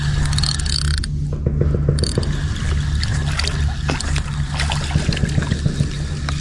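Spinning reel being cranked to bring a hooked fish in to the bank, with many small irregular clicks over a steady low rumble; the fish splashes at the surface in the shallows during the second half.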